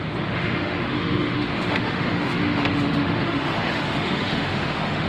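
Water splashing and pouring through a plastic mesh basket as it is scooped out of a river, over a steady rush of river water. A faint steady hum sounds through the first half.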